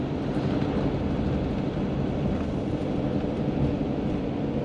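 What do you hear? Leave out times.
Motorhome driving, heard inside the cab: a steady low engine and road rumble.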